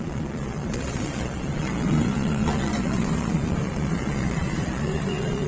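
Idling motorcycle engines in stopped traffic, including the Bajaj Pulsar NS the rider sits on, which is running at idle. A short steady beep sounds near the end.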